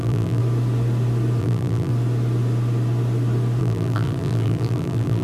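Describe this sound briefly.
Steady low hum with a hiss over it, unchanging throughout: the background noise of a recording made without a dedicated microphone.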